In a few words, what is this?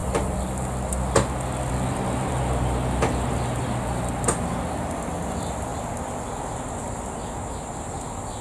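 heating element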